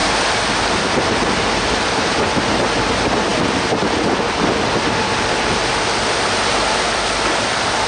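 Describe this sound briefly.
Steady rush of water and air past a moving sightseeing boat, with a faint steady hum underneath.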